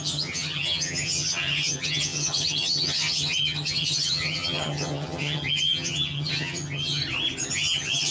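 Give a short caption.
A dense chorus of many caged birds, small parrots such as cockatiels among them, chirping and calling over one another without pause, with a low steady hum underneath.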